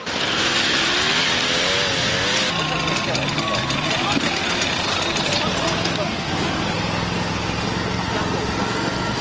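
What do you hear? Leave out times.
ATV engines running steadily, mixed with people talking.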